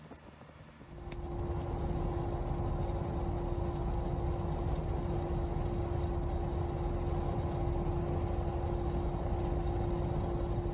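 Car driving at speed: a steady low rumble of road and engine noise with a constant droning hum. It starts abruptly about one and a half seconds in and eases off near the end.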